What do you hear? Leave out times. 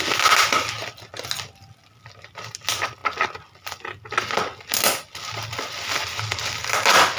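Black plastic parcel wrapping and clear packing tape being slit with a cutter and pulled open: irregular crinkling and tearing, broken by many short, sharp clicks.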